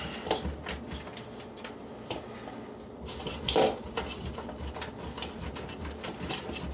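Block of cheddar cheese being grated by hand on a handheld metal grater over a bowl: faint, repeated scraping strokes, with one sharp knock about three and a half seconds in.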